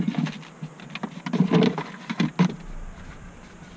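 Rummaging in a pickup's centre console: plastic lid and bin knocks and rustling as a cap is pushed in and a CD case is lifted out, busiest about two seconds in, over a steady low hum.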